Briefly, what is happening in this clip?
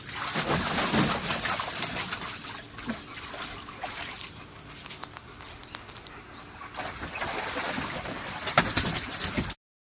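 Water splashing and sloshing in a plastic kiddie pool as a German Shepherd moves about in it, with two louder spells of splashing.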